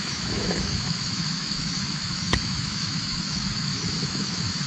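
Steady high-pitched drone of insects, with one sharp click about two and a half seconds in.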